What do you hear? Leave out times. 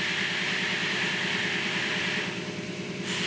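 Pneumatic sheet bending machine with 100 × 300 mm air cylinders cycling.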